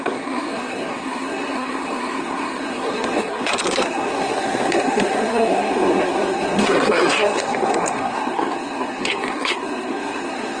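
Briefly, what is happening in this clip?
Bucket truck's engine and hydraulic boom running with a steady hum as the aerial bucket is raised, with several sharp knocks and rattles.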